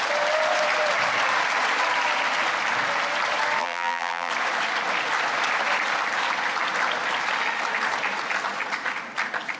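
Audience applauding steadily, thinning out near the end.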